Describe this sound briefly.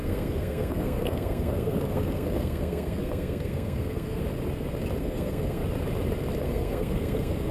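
A road vehicle driving steadily, its engine and tyre noise a continuous low rumble.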